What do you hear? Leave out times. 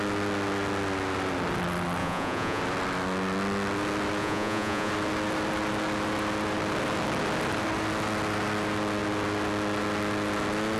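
Electric RC biplane's motor and propeller heard from a camera mounted on the plane in flight.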